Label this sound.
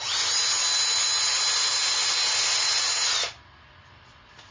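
drill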